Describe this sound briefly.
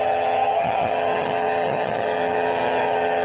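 Two-stroke petrol chainsaw with a long bar running at high revs, ripping a wooden plank lengthwise.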